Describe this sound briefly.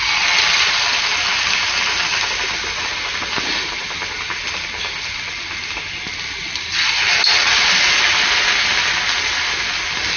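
Sweet corn vadas deep-frying in hot oil, a steady sizzle, with a few brief clinks.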